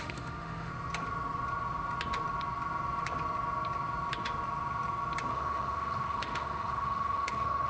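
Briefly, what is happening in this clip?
Acer AGS-1224AHD hydraulic surface grinder running: a steady hum with several held whining tones and light clicks throughout.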